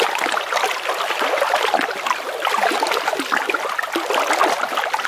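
Small wavelets lapping at the water's surface: a steady, fine patter of little splashes and gurgles.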